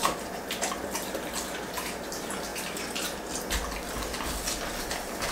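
A dog eating ground raw food from a bowl: faint, scattered wet smacks and clicks of licking and chewing.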